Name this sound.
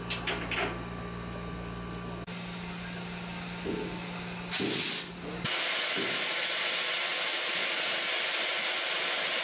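steam locomotive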